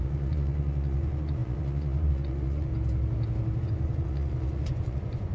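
Inside a semi truck's cab at highway speed: a steady low rumble of engine, tyres and wind, with a faint steady hum that stops about five seconds in.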